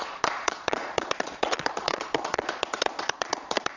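Applause from a small group of people, individual claps sharp and distinct, several a second, over a light hubbub.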